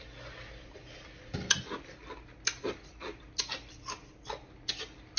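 A man smacking his lips after taking a drink: a string of short, sharp smacks, about two or three a second, starting about one and a half seconds in.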